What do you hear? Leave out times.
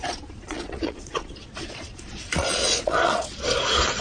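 Close chewing and wet mouth smacking from two people eating rice and fried chicken by hand.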